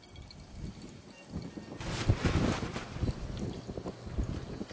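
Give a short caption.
Gusty wind buffeting the microphone.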